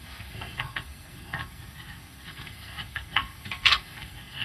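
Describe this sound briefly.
Plastic clutch knob of a telescope mount being screwed by hand into its threaded housing: scattered small clicks and taps.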